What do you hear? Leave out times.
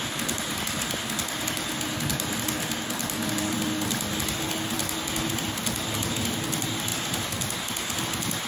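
Model train of the 583 series running on its track: a soft rolling hiss under quick, irregular clicks from the wheels crossing the rail joints, with a faint motor hum.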